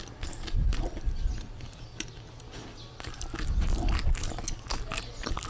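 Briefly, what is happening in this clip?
Close-miked chewing and biting of bread, with many sharp wet mouth clicks and smacks.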